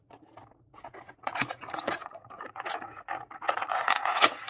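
A cardboard trading-card starter-deck box being opened by hand, its flap scraping and the cards shifting inside. Scattered small clicks and scratches thicken into a steady rustle near the end.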